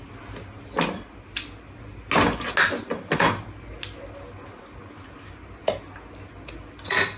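A metal spoon clinking and scraping against a cooking pot and a stainless steel bowl as thick tomato curry is served out: about half a dozen short knocks, spread unevenly.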